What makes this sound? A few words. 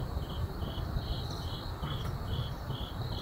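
animal call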